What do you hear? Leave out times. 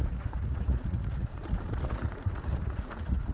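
Loud, gusty wind rumble buffeting the microphone.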